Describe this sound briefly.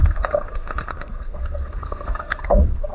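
Underwater sound heard through an action camera's waterproof housing: a low rumble of moving water with scattered sharp clicks and crackles and a faint steady hum.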